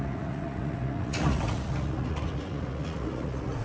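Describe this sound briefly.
Montgomery hydraulic elevator car travelling with a steady low hum and a faint whine.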